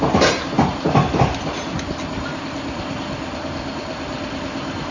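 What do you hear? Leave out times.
Hammer blows during boat steering assembly: a few lighter knocks.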